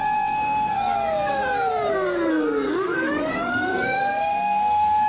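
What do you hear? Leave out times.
Siren of a Japanese Hino fire engine responding to a call, wailing.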